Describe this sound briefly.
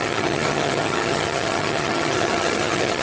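5-axis CNC router running: a steady machine hum with a high whine and a hiss.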